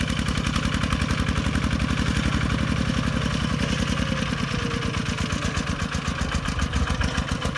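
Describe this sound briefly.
Kubota RT120 single-cylinder diesel engine on a two-wheel walking tractor chugging steadily under load as it pulls a plow through wet mud. It grows gradually louder as the tractor draws closer.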